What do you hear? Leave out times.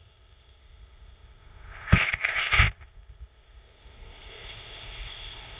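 PistenBully 400 Winch snowcat.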